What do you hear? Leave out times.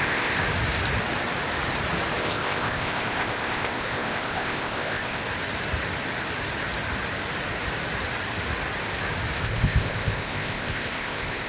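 Heavy rain pouring down steadily in a dense, even downpour.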